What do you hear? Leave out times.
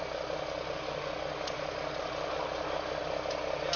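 Crane truck's engine running steadily.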